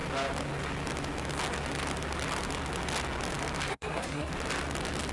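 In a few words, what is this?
noise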